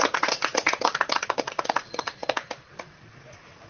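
A small group of people clapping, the claps thinning out and stopping about three seconds in.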